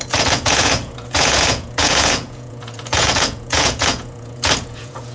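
IBM Correcting Selectric III electric typewriter typing: uneven clusters of sharp clacks as the type ball strikes the paper, with two longer mechanical runs about one and a half seconds in, over a steady low hum.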